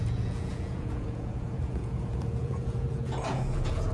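Otis Gen2 traction elevator's cab door sliding shut, followed by a steady low hum with a faint steady tone inside the cab. Two brief clunks come near the end.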